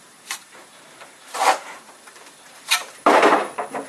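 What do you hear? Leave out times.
Stonemasonry work: stone and tools knocking and scraping on wooden scaffold planks in irregular clunks.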